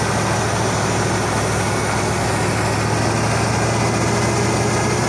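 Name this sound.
truck engine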